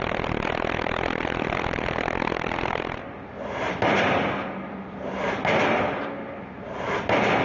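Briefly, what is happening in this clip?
Diesel pile hammer (Delmag D125-32) driving a large hollow steel pipe pile.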